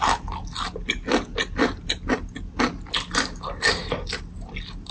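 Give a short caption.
Close-miked biting, crunching and chewing of a crisp deep-fried dumpling (twigim mandu), with sharp crunchy bites scattered throughout.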